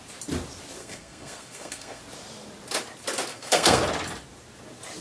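Haircutting scissors snipping hair in a few sharp, separate clicks, with a louder, duller knock about four seconds in.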